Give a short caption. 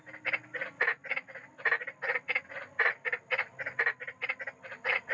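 A chorus of frogs croaking.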